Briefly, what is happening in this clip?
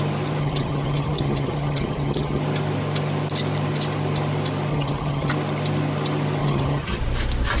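Hands rolling soft dried persimmons make faint rubbing sounds over a steady low hum.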